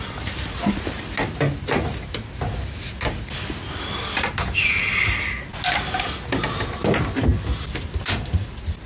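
White PVC drain pipe and fittings being handled and pushed together for a dry fit: scattered light plastic clicks and knocks, with a brief rubbing scrape about four and a half seconds in.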